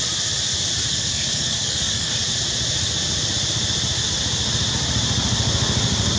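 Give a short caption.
Steady outdoor ambience: a constant high insect drone.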